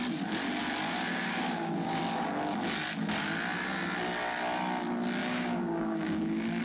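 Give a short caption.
Quad bike (ATV) engines revving hard and unevenly, the pitch rising and falling as a quad ploughs through deep mud.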